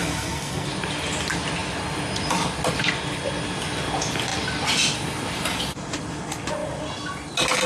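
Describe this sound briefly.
A stainless steel ladle scooping soup from a steel pot and pouring it into a bowl: scattered light clinks of the ladle against the pot, with soft dripping and splashing of the soup.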